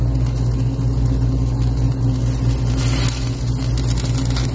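A steady low mechanical hum, like a motor running, that holds even and unchanged throughout.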